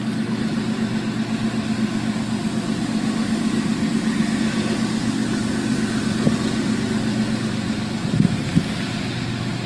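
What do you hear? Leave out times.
Diesel engine of an approaching CSX GE Dash 9 freight locomotive, a steady low hum that grows steadily louder as the train draws near.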